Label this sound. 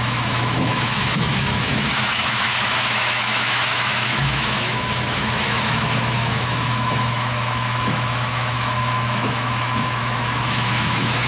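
floor scrubber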